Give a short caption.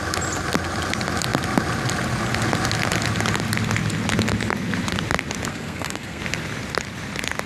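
Rain and wet-road noise.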